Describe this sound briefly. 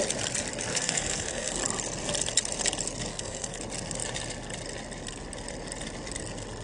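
A battery-powered 16mm scale model locomotive running on the track, its gearhead motor and crossed helical gears whirring, with the wheels of its train of small wagons clicking and rattling along the rails.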